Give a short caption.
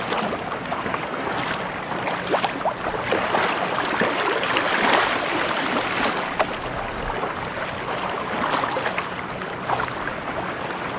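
Kayak paddle strokes: the blades dip and splash, and water drips and trickles along a sea kayak's hull in a continuous stream of small splashes.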